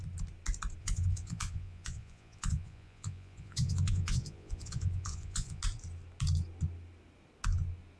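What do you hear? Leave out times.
Computer keyboard typing: irregular key clicks in short runs with brief pauses.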